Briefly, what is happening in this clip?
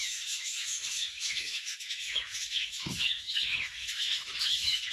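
A flock of budgerigars chattering and chirping nonstop, many birds calling over one another, with a few brief low thuds.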